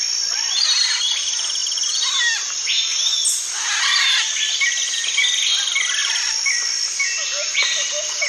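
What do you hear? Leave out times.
Many birds chirping and calling together in a busy chorus of short chirps and trills over a steady high insect drone.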